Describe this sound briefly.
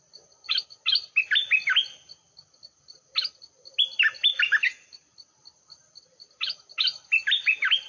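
Caged decoy songbird calling.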